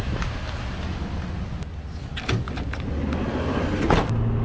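A camper van's sliding side door is pulled along its track and shut with a loud slam about four seconds in. A low, steady motor-vehicle rumble runs underneath.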